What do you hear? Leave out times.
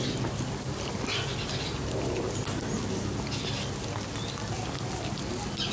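Shetland sheepdog licking a hard lollipop: soft wet lapping and scattered tongue clicks.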